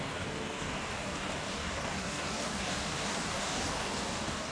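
A rocky stream running and splashing over boulders and a small cascade: a steady rush of water.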